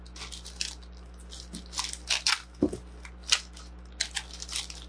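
Plastic bag around a model-kit sprue crinkling and rustling in irregular crackles as it is handled, over a faint steady low hum.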